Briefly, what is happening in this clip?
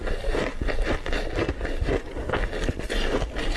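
Block ice with mixed berries, heavily coated in matcha tea powder, being bitten and chewed in big bites: a continuous run of sharp crunching and crackling as the ice breaks between the teeth.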